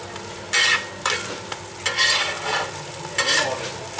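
Roti canai frying on a hot flat griddle, a steady sizzle, with several louder scraping strokes as the flatbreads are pressed and turned over.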